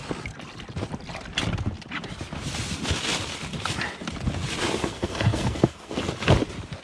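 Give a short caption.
Irregular knocks, bumps and rustling of gear being handled aboard an inflatable boat, with no engine running.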